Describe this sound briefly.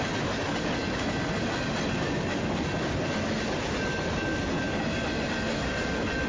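Freight train's boxcars and covered hoppers rolling past at a grade crossing: a steady loud rumble and clatter of wheels on rail, with a few steady high ringing tones above it.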